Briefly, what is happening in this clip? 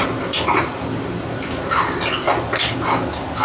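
A person chewing a mouthful of crisp hongok (Jonathan) apple.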